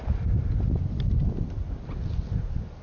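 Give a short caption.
Wind buffeting the microphone in an uneven low rumble, with a few faint taps and rustles.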